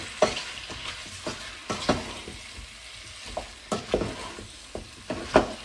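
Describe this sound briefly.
Wooden spatula stirring chicken pieces in a speckled non-stick pot, giving irregular scrapes and knocks against the pan over a steady sizzle of chicken frying in oil.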